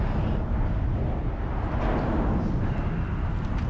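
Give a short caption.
Wind buffeting the action-camera microphone, a steady low rumble, with a few light clicks and taps from hands handling the crab bait and jig.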